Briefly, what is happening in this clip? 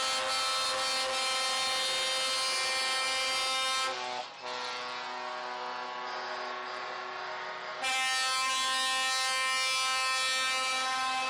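Loud truck air horns blowing long, held multi-note chords, one blast running almost straight into the next.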